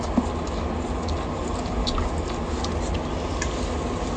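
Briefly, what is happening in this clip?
Steady low background hum of room tone.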